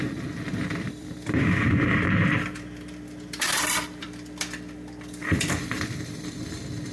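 1956 RCA Victor record changer cycling to the next 78: mechanical clattering as the tone arm lifts and swings aside, a sharp slap about halfway through as the next record drops, and a click a couple of seconds later as the arm comes back down, over a steady low motor hum.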